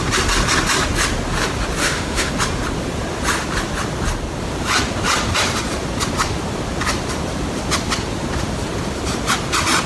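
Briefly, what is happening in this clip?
Paintbrush bristles dragging and scratching across a primed stretched canvas as acrylic paint is worked on in short strokes.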